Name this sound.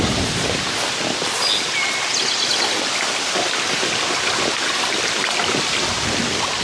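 wind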